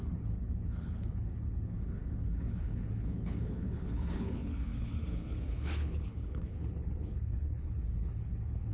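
Steady low rumble of ride noise inside a moving tricable gondola cabin, with a couple of faint brief clicks about three and a half and five and a half seconds in.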